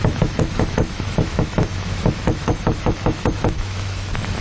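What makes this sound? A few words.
hammer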